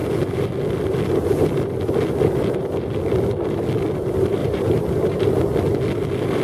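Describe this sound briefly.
Outboard motor of a small motorboat running steadily under way, with wind buffeting the microphone.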